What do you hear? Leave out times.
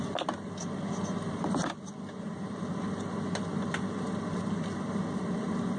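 Steady low background hum.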